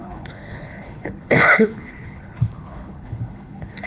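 A single short, sharp cough about one and a half seconds in, with faint taps of playing cards being handled before and after it.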